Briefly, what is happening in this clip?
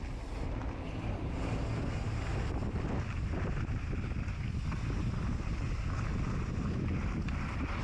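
Wind rushing over the microphone of a mountain bike descending at speed, with the tyres crunching over loose gravel and dirt and the bike rattling over the bumps in a steady stream of small knocks.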